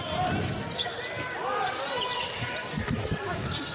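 A basketball being dribbled on a hardwood court, with a few thumps of the ball close together about three seconds in and sneakers squeaking, over arena crowd chatter.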